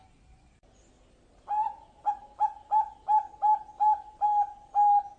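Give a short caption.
Zebra dove (perkutut bangkok) singing.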